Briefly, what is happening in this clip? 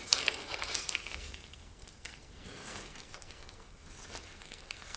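Crinkling and rustling as gloved hands handle paper tissue and small items, with many light clicks and taps.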